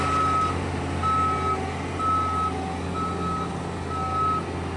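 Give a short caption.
Bobcat T76R compact track loader's 74 hp diesel engine running.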